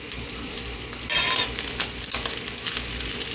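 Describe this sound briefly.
Eggs sizzling in a frying pan, a steady light hiss, with several sharp scrapes and clicks of a metal spatula and fork against the pan.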